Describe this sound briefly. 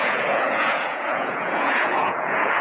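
Panavia Tornado jet in a low, fast pass, its twin RB199 turbofan engines making a loud, continuous jet noise that swells and eases slightly.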